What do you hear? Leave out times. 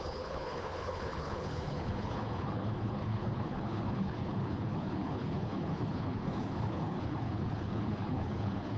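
Moscow metro train running between stations, heard from inside the car.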